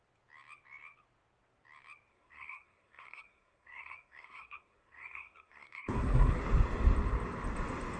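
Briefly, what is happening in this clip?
Frogs croaking: about a dozen short croaks, irregularly spaced and coming closer together.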